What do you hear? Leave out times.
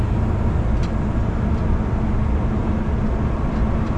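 A road vehicle driving: a steady low engine drone over road noise.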